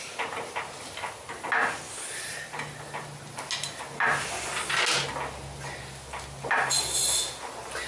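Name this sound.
floor jack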